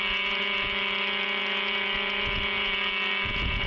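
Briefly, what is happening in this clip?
Two model aircraft glow engines running together at a steady, constant speed while being run in. A few short low rumbles sit under the engine note.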